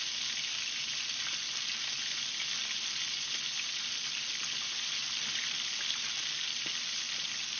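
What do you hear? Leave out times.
Floured chicken drumsticks deep-frying in hot oil in a stainless steel pan: a steady sizzle with faint small crackles.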